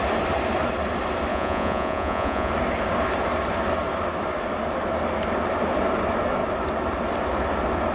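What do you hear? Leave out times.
Freight train of tank wagons rolling past on the rails: a steady rumble of wheels with a few faint clicks.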